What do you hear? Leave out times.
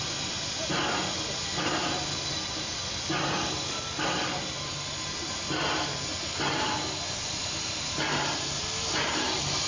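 Baldwin 2-8-2 steam locomotive moving slowly.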